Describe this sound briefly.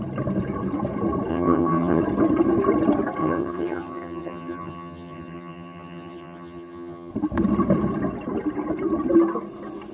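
Scuba diver breathing through a regulator underwater: long spells of rushing exhaled bubbles alternating with quieter stretches, with short hisses of air.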